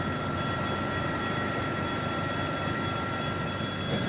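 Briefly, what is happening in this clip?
EG2Tv Ivolga electric train at a platform: a steady electrical whine with several constant tones from its on-board equipment.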